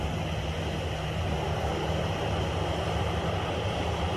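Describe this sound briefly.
Boeing 737-800's twin turbofan jet engines running at low thrust as the airliner sits on the runway before takeoff: a steady jet whine over a low hum and rushing noise.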